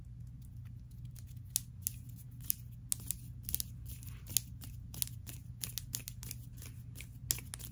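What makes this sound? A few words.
fingernails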